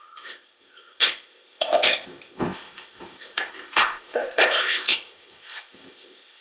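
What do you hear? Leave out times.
Metal kitchenware clanking and clattering.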